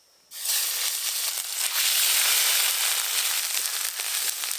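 Ginger paste dropped into hot oil in a wok, bursting into a loud sizzle about half a second in, then frying steadily with dense crackling as it is stirred.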